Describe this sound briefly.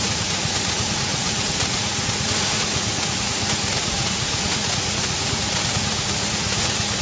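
Steady hiss of an aircraft headset intercom, with the low, even hum of a Cessna's piston engine idling underneath.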